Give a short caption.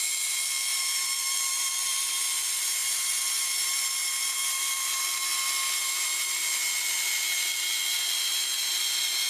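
Small benchtop bandsaw ripping a length of PVC pipe lengthwise in half.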